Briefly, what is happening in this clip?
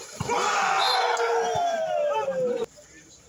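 Water splashing as players move in a pool.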